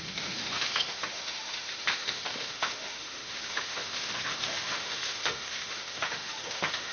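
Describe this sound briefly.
Hailstorm: hailstones and rain pelting a wet concrete courtyard. A steady hiss is dotted with many sharp clicks from individual stones striking.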